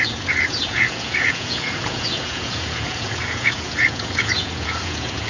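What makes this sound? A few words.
duck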